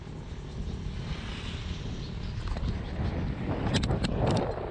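Wind rushing over a bike-mounted camera's microphone while riding at speed. A few sharp knocks and rustles of the camera being handled come about four seconds in.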